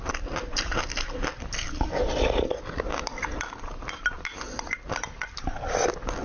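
A spoon scraping and clicking against a glass cup while scooping passion fruit pulp, with mouth sounds of biting and crunching the seeds.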